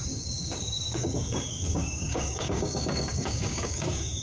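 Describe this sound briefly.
Steady high-pitched buzzing of insects, with short high chirps scattered through it. Irregular knocks of footsteps on wooden boardwalk planks run alongside.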